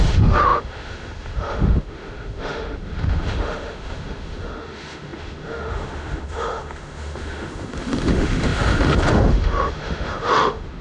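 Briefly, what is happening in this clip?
A skier's heavy breathing.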